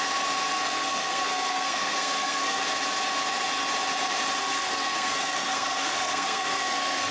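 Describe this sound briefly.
Handheld hair dryer running steadily with a motor whine.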